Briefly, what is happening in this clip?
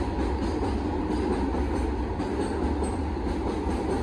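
Freight train of open-top wagons rolling past at speed: the wheels on the rails make a steady, loud rumble and clatter.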